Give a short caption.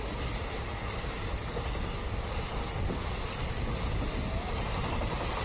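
Indian Railways sleeper-class passenger coaches passing close by: a loud, steady rush of air with the wheels and bogies clattering over the track.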